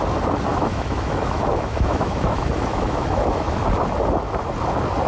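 Heavy wind buffeting the microphone of a moving motorcycle, a loud uneven rumble with gusty surges.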